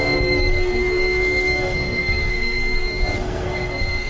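The last chord of a piano trio (piano, violin and cello) ringing and fading away at the close of the slow first movement, one low note lingering until near the end. A faint steady high-pitched whine from the old recording runs underneath.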